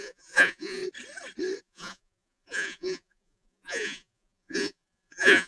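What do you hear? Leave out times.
A man sobbing: short gasping breaths and choked sobs in broken bursts.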